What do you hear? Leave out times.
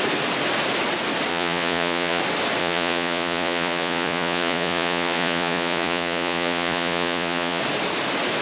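Steady rushing of falling water from the cascades of the Ripaljka waterfall on the Gradašnica river.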